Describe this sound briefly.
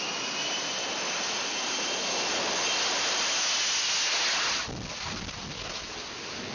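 F-35B Lightning II's single Pratt & Whitney F135 jet engine at high power while the jet hovers on its lift fan and nozzle.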